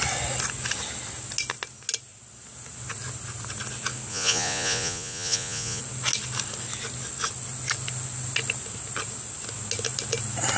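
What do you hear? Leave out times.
Scattered light clicks and knocks of a 6.7 Cummins plastic fuel filter housing being handled and turned over in the hands, over a faint steady low hum.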